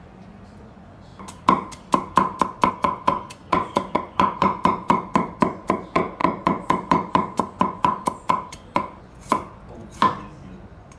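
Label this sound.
knife chopping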